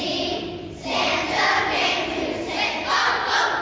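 A group of children singing together, with a short break just before a second in.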